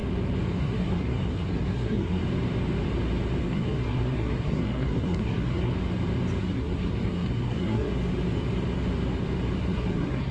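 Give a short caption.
Steady drone of a Dash 8-400's Pratt & Whitney PW150A turboprop engines and propellers heard inside the cabin: a constant low hum with steady low tones and no change in level.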